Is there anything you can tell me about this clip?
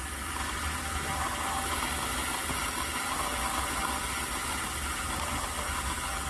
Recording of me pressing the play button on a Casio AS-51R Cassette Player to record the whirring of the motors inside as it plays a cassette, then stopping it with the stop button.
Recorded With a Samsung Galaxy S21, edited with Audacity 2.4.2.